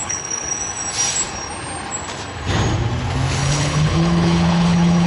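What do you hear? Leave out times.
Mack Granite garbage truck with a Leach rear-loader body, idling with two short hisses of air.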